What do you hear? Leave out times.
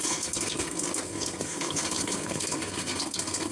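Tap water running in a thin stream into a stainless steel sink while a cat drinks from it.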